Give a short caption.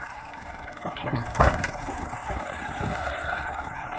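Massey Ferguson 385 tractor's four-cylinder diesel engine running steadily under load as its hydraulics tip the loaded trailer to dump soil.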